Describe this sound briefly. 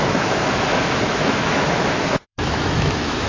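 Vernal Falls pouring down its granite face: a steady, dense rush of falling water.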